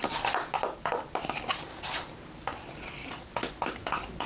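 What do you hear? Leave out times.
Metal spoon scraping quark out of a plastic tub and knocking against the tub and a ceramic bowl: a run of sharp clicks and taps with scraping between them.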